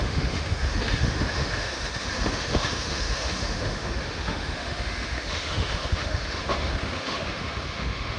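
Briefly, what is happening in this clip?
Vintage railway carriages rolling past at low speed: a steady rumble of wheels on rail, with a few irregular clicks as the wheels cross rail joints.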